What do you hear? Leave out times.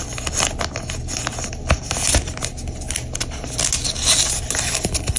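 Thin plastic card sleeve rustling and crinkling with scattered light clicks as a trading card is slid into it and handled.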